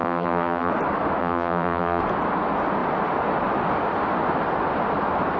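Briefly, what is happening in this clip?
Mountain stream cascading over rocks right beside the microphone: a loud, steady rush of falling water.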